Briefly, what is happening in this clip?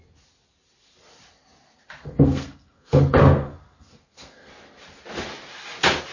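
Chainsaw being wiped down with a rag and shifted about on a plastic-covered workbench: rubbing and rustling, broken by several knocks and thuds.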